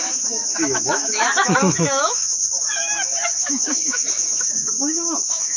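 Steady high-pitched chorus of insects, one unbroken shrill drone, with people's voices talking faintly underneath.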